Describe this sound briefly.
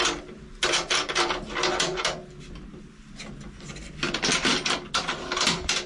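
Stainless-steel Paromag Lux autoclave being opened: its screw clamps are loosened and swung aside, and the lid comes off, in several bursts of metal clicking and clanking.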